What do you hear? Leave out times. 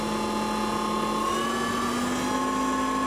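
A 3.5 hp brushed permanent-magnet DC motor spinning up under a home-built PWM motor controller and running free with nothing on its shaft. Its whine climbs in a few small steps.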